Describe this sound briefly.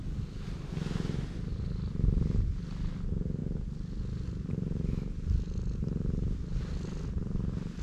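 Cat purring steadily in even low pulses while being stroked, with a soft rustle of a hand moving over its fur.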